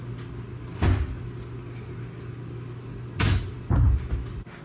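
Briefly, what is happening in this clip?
A few dull thumps.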